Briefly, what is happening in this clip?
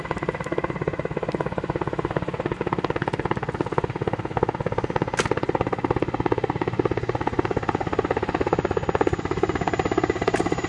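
Mil Mi-8 twin-turboshaft helicopter approaching to land: the main rotor's beat and a steady turbine whine, growing louder as it comes overhead.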